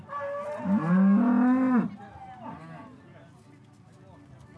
Voe & District Agricultural Show, Voe, Shetland Islands, UK - Cows at the Voe Show
This is the sound of cattle (especially prize-winning bulls) in their pens at the Voe & District Agricultural Show in Shetland. All of the bulls you can hear are from the local area, and many of them have rosettes. I have a feeling - if my memory is right - that the noisiest of the bulls was actually a wee Shetland bull. The Shetland cattle are comparatively small in stature, but make up for this I reckon in noise. Recorded with Naiant X-X microphones and FOSTEX FR-2LE.